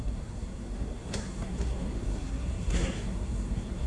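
Steady low rumble of background noise with a faint steady hum, and two short hisses, one about a second in and one near the end, during a pause in the speech.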